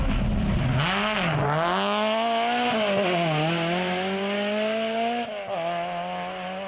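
Rally car engine pulling hard away through the gears, its pitch climbing and falling back at each upshift, growing a little fainter as the car draws away.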